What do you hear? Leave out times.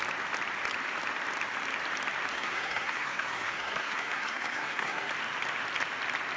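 Sustained applause from a concert audience and the choir: many hands clapping in a dense, steady patter that holds at an even level.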